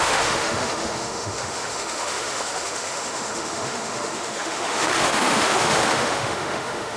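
Sea waves washing in, an even rush with two swells, the second and louder about five seconds in, fading out near the end.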